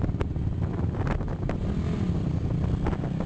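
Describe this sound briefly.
Race quad (ATV) engines running, with wind buffeting the microphone and a few brief clicks.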